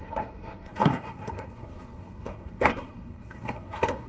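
Irregular metallic clunks and knocks as the stock driver's side catalytic converter section of the downpipe is worked loose from the exhaust and studs by hand, the loudest about a second in, near three seconds, and at the very end.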